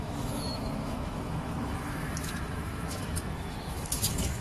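Steady low rush of a gas burner flame as a whole raw chicken is held over it to singe off leftover feathers, with a few faint ticks near the end.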